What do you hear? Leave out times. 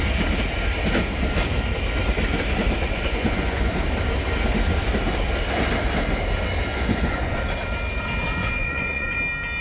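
Empty ballast wagons of a freight train rolling over a level crossing: a steady rumble with wheel clatter.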